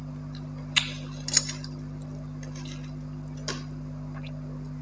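Eating by hand: a few sharp clicks and crackles, three of them clear, at about one, one and a half and nearly four seconds in, from fingers picking at charred roasted dried fish and from chewing. A steady low hum runs underneath.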